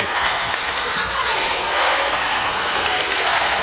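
Steady crowd noise filling a basketball arena during live play, with a basketball being dribbled on the hardwood court.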